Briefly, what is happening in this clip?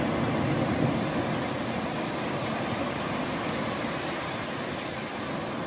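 Ocean waves breaking and washing up on a beach, a steady rush that swells and eases.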